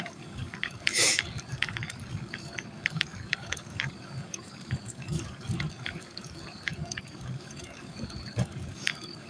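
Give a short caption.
Small wheels rolling over pavement with a low rumble, with light metallic jingling and scattered clicks throughout.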